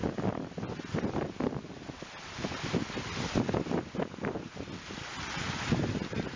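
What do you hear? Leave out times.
Strong storm wind gusting across the camera microphone.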